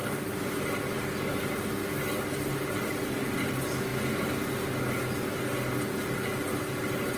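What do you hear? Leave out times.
A steady machine hum with a few fixed tones over a background hiss, unchanging throughout.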